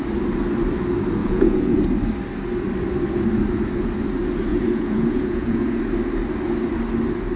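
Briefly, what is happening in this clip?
Steady wind and rolling noise from a bicycle riding along a bike lane, with car traffic passing on the road alongside.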